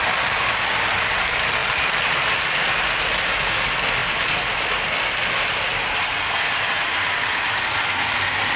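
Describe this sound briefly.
Tri-ang 00 gauge model train running on the track: the Princess Elizabeth locomotive's motor whirring and the coaches' wheels, with their large flanges, rattling over the rails.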